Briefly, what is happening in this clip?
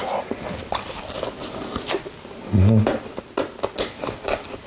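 Close-up biting and chewing of an Isaac Toast ham-and-cheese toast sandwich, with many small wet mouth clicks and a crunch of the toasted bread. A few louder, longer mouth sounds come at irregular moments.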